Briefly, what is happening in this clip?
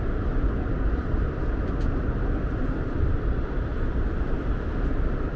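AREX all-stop commuter train running at speed, heard from inside the carriage: a steady, deep rumble of wheels and motors.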